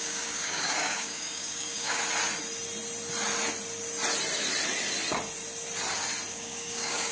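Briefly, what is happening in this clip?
Numatic Henry cylinder vacuum cleaner running with a steady motor whine and rushing air, its wand nozzle worked over sofa upholstery. Occasional sharp knocks and short swells in loudness come as the nozzle moves against the fabric.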